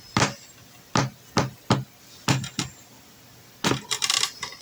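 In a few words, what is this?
clicks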